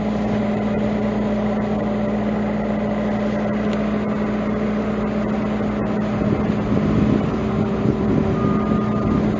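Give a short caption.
An engine runs steadily throughout.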